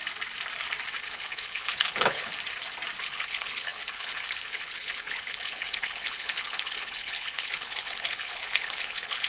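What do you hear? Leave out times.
Soup bubbling and crackling in a pot on a gas burner, with a few sharp clinks of a metal spoon against the pot as the surface is skimmed.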